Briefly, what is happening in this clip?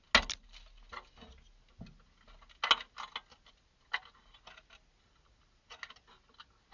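Hand tool picking and prying at rusted sheet steel on the lower rear quarter of a 1970 VW bay-window bus, as the rotten section is worked out. Irregular metallic clicks, scrapes and clinks.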